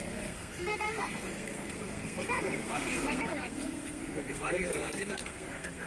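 Several voices chattering over a steady low traffic rumble, with two sharp clicks about four and a half seconds in.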